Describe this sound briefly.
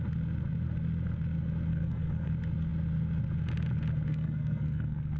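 ATV engine running steadily as the four-wheeler is ridden.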